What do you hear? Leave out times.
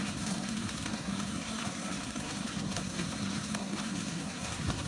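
Homemade air-column aspirator running steadily, its suction motor drawing air up the column with a constant hum, while cracked black walnut pieces rattle through and the lighter shell fragments are sucked away from the nut meats.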